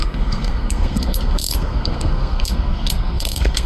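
Irregular sharp clicks and light clatter of a small hand tool being picked up and handled, with the loudest clicks about one and a half seconds in and near the end.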